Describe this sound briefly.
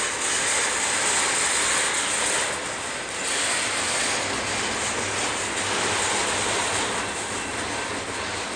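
Double-stack container well cars of a freight train rolling past close by, a steady rumble of steel wheels on rail with clicking over the rail joints and patches of high-pitched wheel squeal.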